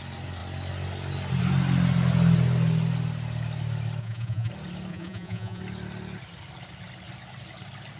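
An engine running, most likely a motor vehicle going by: it gets suddenly louder about one and a half seconds in, peaks about a second later, then fades, dropping off again near the end.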